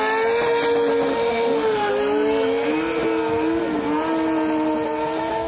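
Sport bike engine held at high revs during a rear-tyre burnout, its pitch wavering up and down as the throttle is worked, easing down near the end.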